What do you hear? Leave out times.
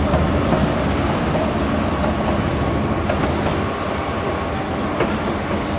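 Hitachi Zaxis 350 excavator's diesel engine working under load, with a steady whine and scattered clanks as the bucket digs and loads soil into a dump truck.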